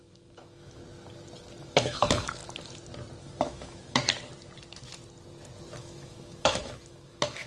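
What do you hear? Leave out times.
Spatula stirring and scraping through chicken curry in a pan, folding in the freshly added coconut curry premix, with irregular scrapes and knocks over a steady low hum.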